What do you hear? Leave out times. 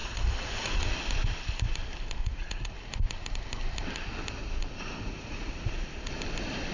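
Wind buffeting the microphone over surf washing on the shore, with low thumps.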